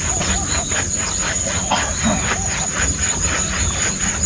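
Steady high-pitched drone of insects with rapid pulsing chirps, and one sharp click about two seconds in.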